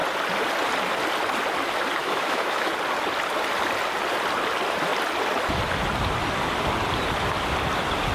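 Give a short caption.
A shallow stream rushing steadily over stones and gravel riffles.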